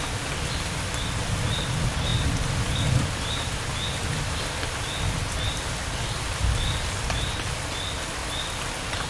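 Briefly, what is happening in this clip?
Steady rain falling, an even hiss of drops on surfaces, with a low rumble swelling now and then.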